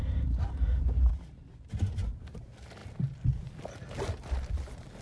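Handling noise and rustling as a person crawls through attic insulation with a phone held close: a low rumbling of the phone being rubbed and jostled for about the first second, then scattered dull knocks and brief brushing rustles.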